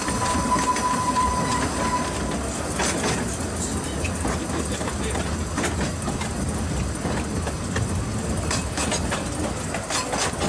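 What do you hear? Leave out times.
Narrow-gauge steam train heard from inside a riding carriage: the steady rumble of the coaches running over the track.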